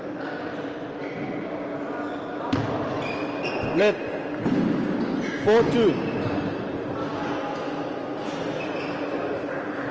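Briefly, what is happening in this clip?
Table tennis doubles play: the light, sharp clicks of the plastic ball struck by bats and bouncing on the table, coming in runs during rallies.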